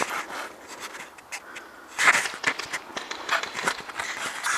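Footsteps crunching through snow at a run, in irregular bursts with a quieter pause about half a second in, then picking up again about two seconds in.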